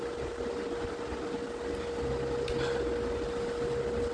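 Steady hum with one constant mid-pitched tone over a low rumble, like a fan or other room appliance running, with a faint tick near the middle.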